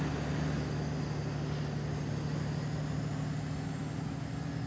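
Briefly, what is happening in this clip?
Cummins ISX15 diesel engine of a Kenworth T800 tractor-trailer running steadily at an even engine speed.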